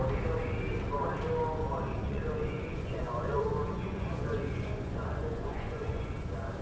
Announcement from passing scrap dealer